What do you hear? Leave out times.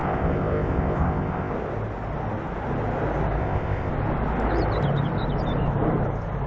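Four Wright Cyclone nine-cylinder radial engines of a Boeing B-17 Flying Fortress droning as the bomber flies past low, a steady deep multi-engine hum with propeller noise.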